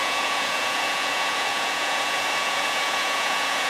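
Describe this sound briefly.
Revlon hair dryer running on high.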